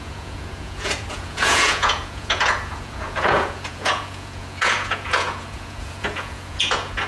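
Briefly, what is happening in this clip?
A cast-iron wood stove being handled: irregular metal scrapes, clunks and clicks as its fittings are worked.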